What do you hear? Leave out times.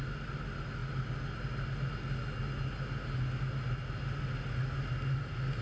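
Pavement milling machine at work close by: its diesel engine runs with a steady low hum while the cutter drum grinds up the asphalt.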